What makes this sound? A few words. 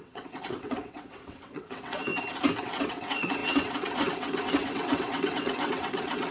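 sewing machine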